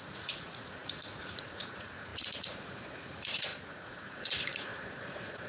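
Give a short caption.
Computer mouse and keyboard clicks: scattered sharp clicks, some in quick runs of two or three.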